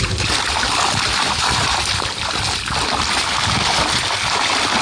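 Water splashing and trickling as a fishing net is dragged through shallow river water and lifted, draining through the mesh.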